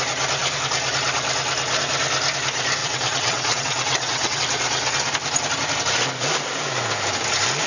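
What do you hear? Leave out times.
Four-barrel carbureted engine of a Chevy 4x4 mud race truck idling steadily.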